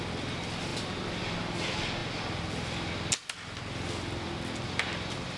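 A single sharp crack of a pellet air rifle being fired about three seconds in, with a smaller click about a second and a half later, over steady outdoor background noise.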